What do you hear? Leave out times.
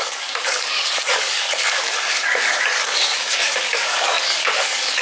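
A spatula stirs and scrapes a thick milk-powder and ghee barfi mixture around a nonstick kadai, making a run of irregular soft scrapes and clicks over a steady sizzle as the mixture cooks down and thickens.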